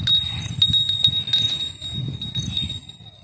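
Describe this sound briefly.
Irregular low rumble like wind buffeting the microphone, under a faint steady high-pitched tone.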